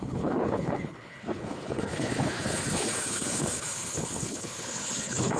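SNCF TGV Duplex double-deck high-speed train passing close, with wheel-on-rail rumble and irregular thumps. About two seconds in, a thin steady high squeal sets in from the wheels on the curve.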